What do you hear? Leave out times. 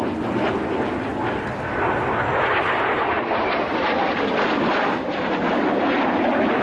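Kawasaki T-4 jet trainer flying past.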